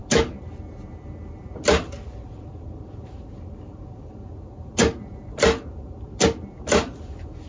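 Six sharp clicks at irregular intervals, the last four coming close together, over a low steady background hum.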